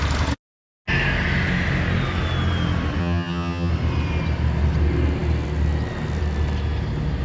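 A Cessna 150F's four-cylinder Continental O-200 engine running, heard as a steady low drone, cut by a brief dropout about half a second in. A few faint high tones slide down in pitch over the following seconds.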